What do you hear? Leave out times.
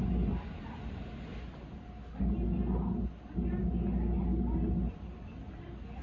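Cab of a JR 313 series electric train running on.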